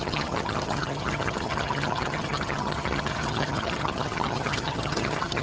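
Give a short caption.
Kare-kare peanut-sauce stew simmering in a pan, with a dense crackle of many small bubbles popping.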